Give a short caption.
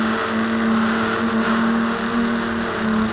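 V-tail quadcopter's electric motors and propellers humming steadily, picked up by the camera mounted on the quad itself.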